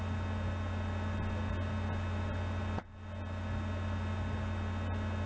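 A steady low droning hum with a hiss over it; it cuts out sharply about two and a half seconds in and fades back up.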